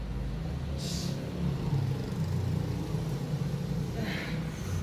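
A motor vehicle engine running with a steady low rumble, with a few brief hisses about a second in and near the end.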